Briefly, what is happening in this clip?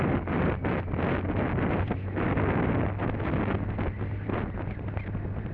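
Wind buffeting the microphone of a camera on a moving motorcycle, in uneven gusts, over the motorcycle engine's steady low hum.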